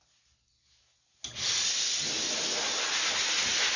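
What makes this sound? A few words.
dog dryer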